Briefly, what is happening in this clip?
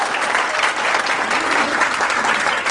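Audience applauding steadily.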